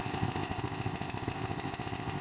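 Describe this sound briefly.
Small engine of a homemade tractor running steadily as the tractor is driven and works its implements, with a fast even firing beat.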